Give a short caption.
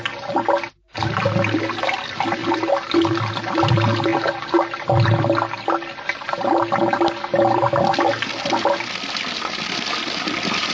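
Water splashing and pouring in irregular bursts.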